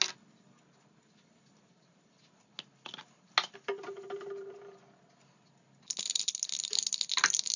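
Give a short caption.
Scattered small clicks and taps of kitchen handling.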